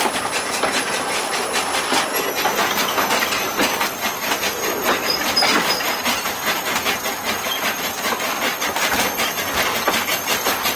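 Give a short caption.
Small narrow-gauge saddle-tank steam locomotive running along the line, heard from right behind its cab: a fast, steady rhythm of exhaust beats and wheel clicks with steam hissing.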